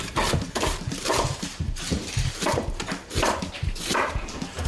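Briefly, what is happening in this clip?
Chef's knife slicing a red onion into thin strips on a wooden cutting board.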